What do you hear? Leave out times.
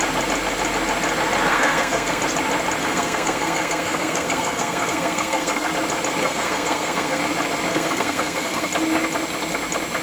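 Hand-built hot-air (Stirling cycle) fan motor running.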